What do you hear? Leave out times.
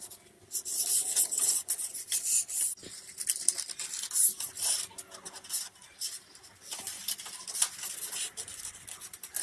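Scissors cutting through sheets of drawing paper in irregular snips and slides, with the paper rustling as it is turned and handled.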